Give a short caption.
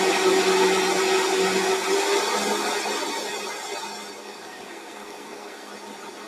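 Vitamix blender motor running steadily on its slowest speed, mixing a coconut-milk drink with a pinch of xanthan gum.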